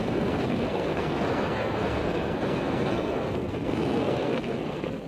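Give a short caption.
Wind buffeting the microphone of a camera on a road bike riding fast down a mountain pass: a loud, steady rush of wind noise.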